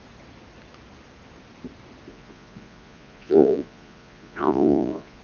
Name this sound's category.
Sound effects > Human sounds and actions